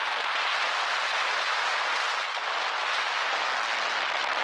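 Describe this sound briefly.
Wind rushing over the microphone of a camera carried on a moving electric skateboard, a loud steady rush.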